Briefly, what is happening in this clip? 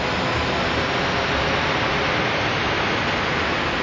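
Steady, fairly loud hiss of noise like static.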